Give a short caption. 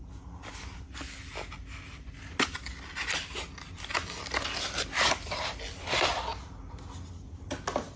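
Paper and cardboard being handled by hands in rubber gloves: a card and manual rustling and boxes being shifted, with scattered sharp taps and knocks.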